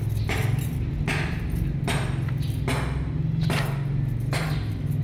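Plastic bag and tinsel cat toy rustling in short swishes, a little more than once a second, as it is swung back and forth, over a steady low hum.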